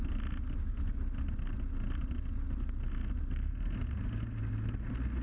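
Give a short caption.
Suzuki DR800S motorcycle's big single-cylinder engine running under load while riding a dirt track, its note rising and falling a few times with the throttle.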